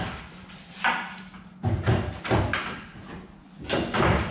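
Sheet-steel door of a 1927 Ford Model T touring body being shifted and knocked against the body panels while it is wrestled into position: a series of metallic clunks and rattles, about one a second, the loudest near the end.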